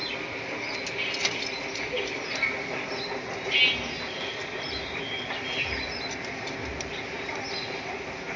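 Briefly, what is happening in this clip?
Small birds chirping faintly in the background: short high chirps repeated all through.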